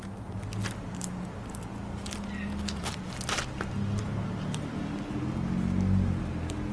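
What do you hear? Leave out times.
Eastern gray squirrel eating bird seed and nuts: sharp, irregular crunching clicks as it cracks seeds and shells.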